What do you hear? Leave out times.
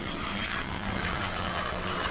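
Steady jet engine noise from F-16 fighter jets flying low past.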